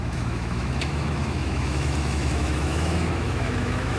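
Off-road vehicle engine running in the mud, revving up about a second in and easing back after about three seconds, with a short sharp click as it starts to rev.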